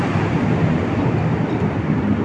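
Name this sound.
scooter ride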